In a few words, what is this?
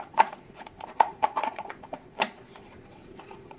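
plastic toy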